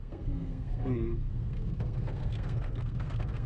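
Inside a car's cabin while driving on a wet road: a steady low rumble of engine and tyres, with rain pattering on the roof and windscreen as fine, fast ticks.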